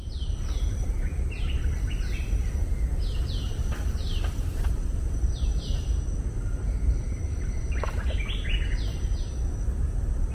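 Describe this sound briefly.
Wild birds calling: many short, high notes that slide downward, repeated throughout.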